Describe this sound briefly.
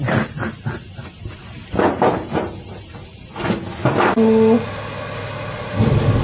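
Several sharp clicks and knocks.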